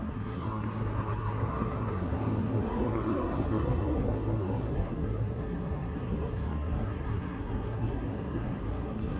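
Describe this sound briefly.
Road traffic on a busy city street: cars running past in a steady low rumble.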